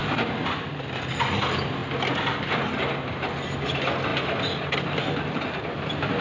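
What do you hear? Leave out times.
Komatsu hydraulic excavator's diesel engine running steadily under load as it works the boom and bucket, with scattered knocks and scrapes of the steel bucket against stone.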